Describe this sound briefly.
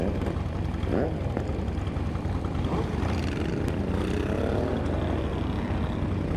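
A Harley-Davidson Nightster's 1200 cc V-twin running steadily among a group of motorcycles, while other bikes rev in rising and falling sweeps.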